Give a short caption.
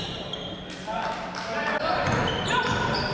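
Live basketball play in a gym: sneakers squeaking on the hardwood court in many short, high chirps, the ball bouncing, and players' voices calling out, all echoing in the large hall.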